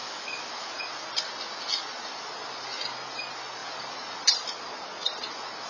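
Steady hiss of an outdoor security camera's microphone, with a few faint, sharp high ticks scattered through it. The loudest tick comes about four and a half seconds in.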